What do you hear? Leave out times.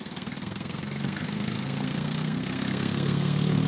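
Street traffic.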